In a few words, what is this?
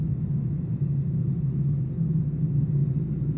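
airplane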